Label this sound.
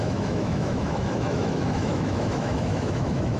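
off-road vehicle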